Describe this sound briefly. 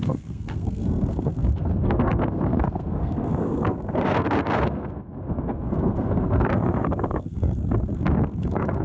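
Gusty wind rumbling on the microphone, with a road bicycle riding slalom around cones close by on asphalt.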